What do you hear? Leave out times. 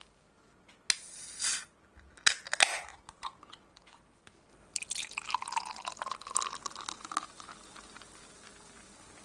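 Beer poured from a can into a small glass.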